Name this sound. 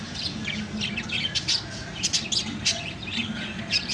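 cockatiel chick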